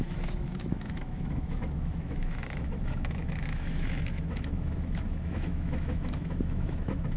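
Pickup truck driving slowly on a dirt road, heard from inside the cab: a steady low engine and road rumble with scattered light clicks and knocks.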